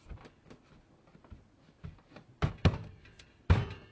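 Hands pressing and patting balls of flatbread dough flat on a plastic cutting board: a few soft taps, then three louder dull thumps from about two and a half seconds in.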